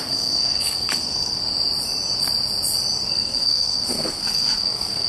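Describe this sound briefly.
Night insects calling in forest: one steady, high-pitched trill held without a break.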